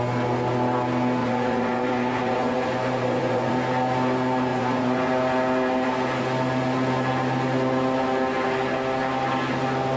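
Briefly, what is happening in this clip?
Shorts 360's Pratt & Whitney Canada PT6A-65AR turboprops running, heard from the cockpit, as one engine is run up to about 1,600 prop rpm for the overspeed governor test.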